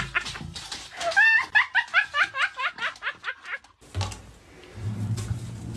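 A person laughing hard in quick, repeated bursts of 'ha-ha-ha' that rise and fall in pitch. The laughter cuts off abruptly a little over three and a half seconds in, and a low, steady hum follows.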